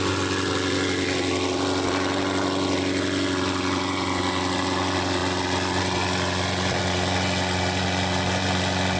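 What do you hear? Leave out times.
McLaren 720S twin-turbo V8, just started, idling loudly and steadily through a non-valved titanium double X-pipe exhaust with free-flow downpipes.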